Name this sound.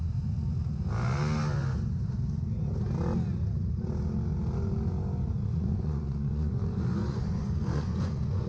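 motorcycle engine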